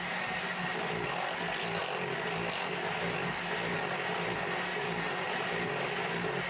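Bosch electric hand mixer running steadily with a constant high whine, its beaters whipping thick wet-meringue cream in a metal saucepan; it is switched off near the end.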